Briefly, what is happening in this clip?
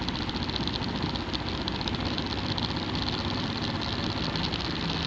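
Motorcycle engine running steadily at cruising speed, mixed with steady wind and road noise, as heard from a camera mounted on the moving bike.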